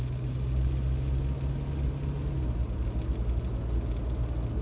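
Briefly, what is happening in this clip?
Car engine and tyre noise heard from inside the cabin while driving, a steady low hum.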